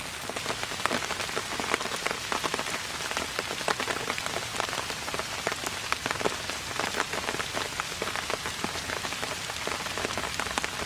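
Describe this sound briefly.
Steady rain falling, with many separate drops hitting close by.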